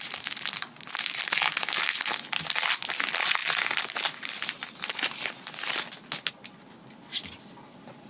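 A Japanese Pokémon card booster pack's foil wrapper being torn open and crinkled by hand. The crackling is densest in the middle and dies away about six seconds in, leaving a few faint clicks.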